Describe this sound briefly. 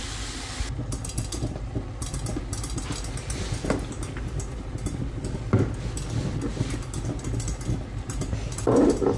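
Onion and strips of beef sizzling as they fry in a stainless steel pan and are stirred.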